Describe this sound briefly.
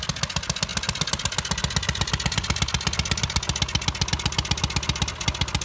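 1981 Triumph Bonneville T140's 750 cc air-cooled parallel-twin engine running steadily at idle through high-level slash-cut exhaust pipes, its airbox removed for an open pod-type air filter. The exhaust beat is even and regular.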